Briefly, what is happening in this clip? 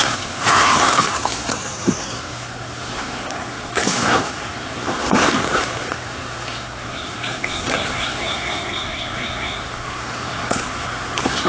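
Potting soil being tipped from a plastic nursery pot into a plastic tub and raked through by gloved hands. It comes as scattered rustles and scrapes, with a few light knocks of the plastic pot and tub.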